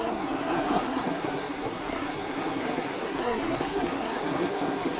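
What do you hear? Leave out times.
Surf surging through a sea cave, a steady rush of churning water.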